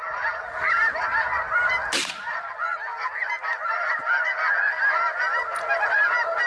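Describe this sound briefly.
Snow geese calling: a dense, unbroken chorus of many overlapping high honks.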